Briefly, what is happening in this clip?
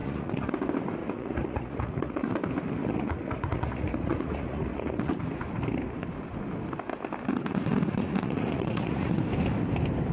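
Aerial firework shells bursting in quick succession, a dense run of bangs and crackles.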